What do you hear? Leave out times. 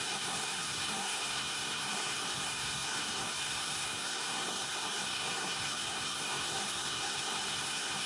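CNC router spindle running at high speed while its long bit carves a turning Styrofoam (EPS) block on the rotary axis: a steady whine over a hiss, unchanging throughout.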